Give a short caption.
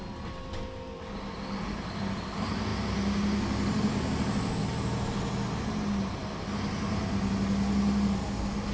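Solaris Urbino III 12 city bus heard from inside the passenger cabin while driving, its engine and transmission running continuously.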